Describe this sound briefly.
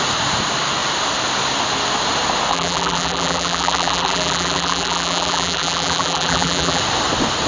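A tall waterfall, about 55 m high, roaring steadily: a constant, even rush of water falling onto rock.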